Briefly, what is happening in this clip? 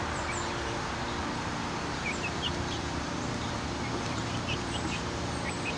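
Small songbirds chirping: many short, high calls scattered through, over a steady rushing background noise and a low hum.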